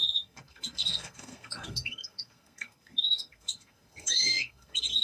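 Caged canaries and European goldfinches chirping: short high call notes scattered throughout, with a longer warbled call a little past three and a half seconds in.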